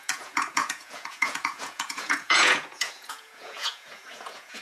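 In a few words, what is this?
tableware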